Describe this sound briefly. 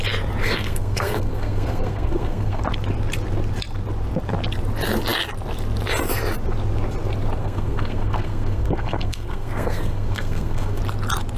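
Close-up mukbang eating sounds: biting and chewing sauce-glazed braised meat.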